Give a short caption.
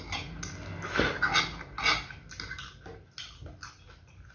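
A person slurping and chewing fried noodles up close, with small clicks of metal chopsticks and a fork against the plate.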